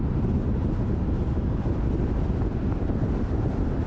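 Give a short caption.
Car driving, a steady low rumble of road and wind noise with wind buffeting the microphone.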